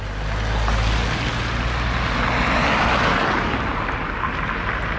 Soundscapes > Urban
Car passing Recording 40
Cars, Road